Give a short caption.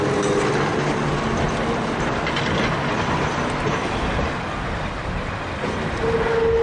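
Heritage tram running on its rails with a steady rumble.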